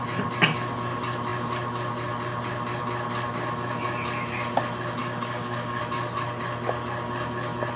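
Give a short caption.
Bubble milk tea being sucked up through a straw.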